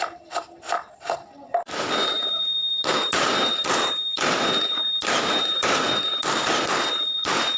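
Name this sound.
knife cutting cabbage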